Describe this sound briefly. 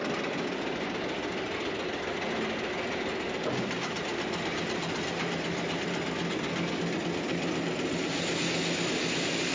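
Electric screw-conveyor grain auger running steadily.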